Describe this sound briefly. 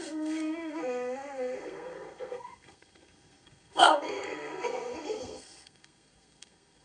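A dog whining for attention.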